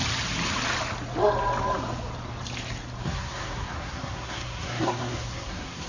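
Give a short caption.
Swimming pool water sloshing and spilling over the pool's edge onto the concrete deck, set surging by earthquake shaking.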